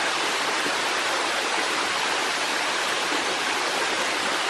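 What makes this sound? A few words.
stream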